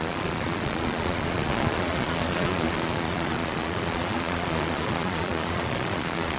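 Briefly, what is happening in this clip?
Sea waves breaking and washing over shoreline rocks.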